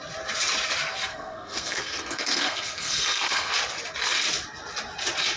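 Paper pages of a Bible being leafed through by hand: a series of soft, crisp page rustles, the loudest just before the end.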